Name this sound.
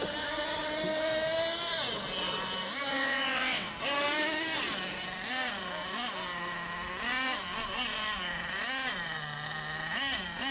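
RC car engine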